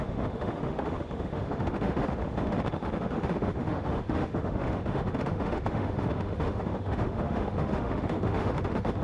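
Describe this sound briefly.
An EMD SD40-2 diesel locomotive's 16-cylinder two-stroke engine, heard from inside the cab while the locomotive works under power: a low drone.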